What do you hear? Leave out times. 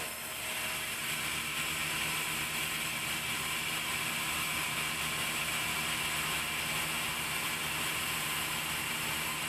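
Large vertical band saw in a sawmill running and cutting lengthwise through a log, a loud, steady machine noise with a few held tones.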